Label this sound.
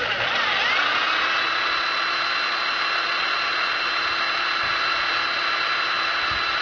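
electric drill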